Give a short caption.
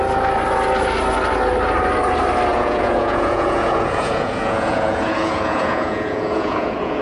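Kawasaki OH-1 helicopter flying past: the whine of its twin turboshaft engines over the rotor blade noise.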